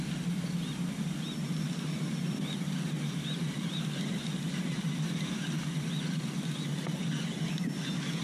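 A bird calling in short, high, repeated notes, about one to two a second, over a steady low hum. Two sharp clicks come near the end.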